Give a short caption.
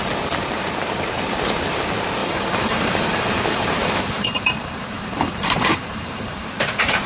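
Marinated LA galbi beef short ribs simmering in their sauce in a pan, a steady bubbling hiss. Metal tongs click against the pan and ribs as they are turned.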